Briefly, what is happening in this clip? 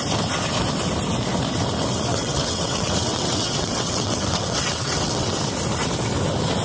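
Train running along the track: a steady, unbroken rumble and rush of wheel and running noise.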